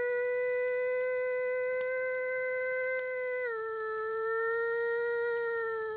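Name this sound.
howl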